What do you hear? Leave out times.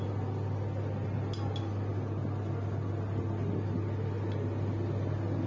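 Metal lathe running steadily with a low hum while its cutting tool scrapes a spinning metal sleeve, a harsh rasping sound.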